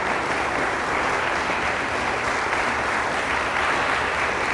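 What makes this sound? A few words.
applause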